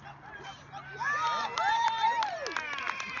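Several people shouting and cheering in high, excited voices, growing louder about a second in as a flag football play develops.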